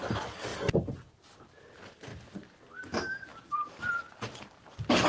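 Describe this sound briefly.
Timber planks being handled and shifted.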